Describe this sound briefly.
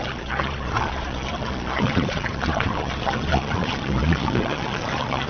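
Water splashing and dripping from a sea kayak's paddle strokes, with water lapping along the hull in irregular small splashes. A steady low wind rumble on the microphone runs underneath.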